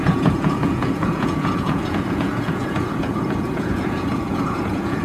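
Motorized treadmill running steadily, its motor humming and the belt rumbling, with faint irregular taps of a cat's paws on the moving belt.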